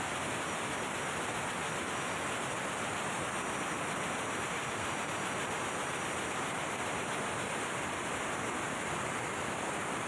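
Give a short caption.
MAN B&W auxiliary diesel generator running in its engine room: a steady, even rush of machinery noise with no distinct beat or separate knocks.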